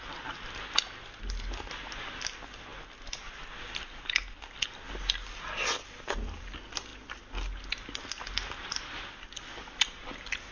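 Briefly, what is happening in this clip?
Close-up eating sounds of spicy marinated raw shrimp: repeated biting and crunching through the shells, with chewing in between.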